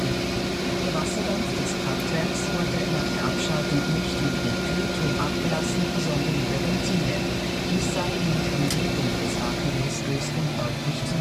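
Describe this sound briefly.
Tractor engine running steadily, heard from inside the cab while driving on the road.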